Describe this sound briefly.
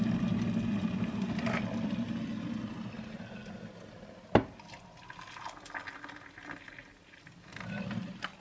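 A few clicks as a plastic food container is handled.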